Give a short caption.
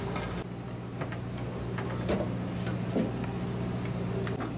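Steady low hum of a party fishing boat's machinery running at idle, with a few light clicks and knocks on deck.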